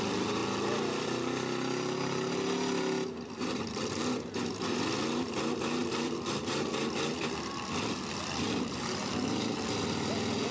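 Stock V8 demolition-derby cars with their engines revving up and down hard. From about three and a half seconds in there is a run of sharp metallic bangs and knocks as the cars crash into each other.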